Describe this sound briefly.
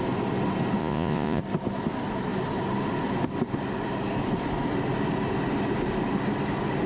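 A motorcycle-powered rail cart (brujita) running steadily along the railway track. Its wheels rattle on the rails under a continuous engine drone.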